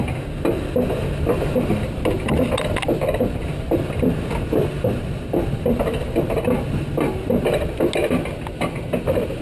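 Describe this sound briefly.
Alpine mountain coaster sled riding its metal rail track: a steady rattle and rumble from the wheels, with frequent sharp clicks and knocks as it runs over the track.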